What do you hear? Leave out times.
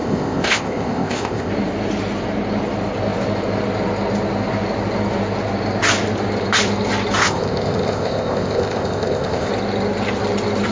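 A steady low electrical hum of running equipment, with scattered sharp clicks and knocks from someone moving about and handling things.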